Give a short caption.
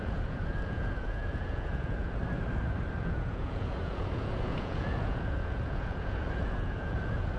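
Motorbike running steadily at cruising speed, its engine hum with a faint wavering whine under heavy wind and road noise on the rider's microphone.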